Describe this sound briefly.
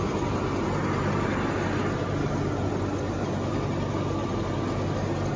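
Gleaner F2 combine harvester running steadily, its engine and machinery giving a constant low hum.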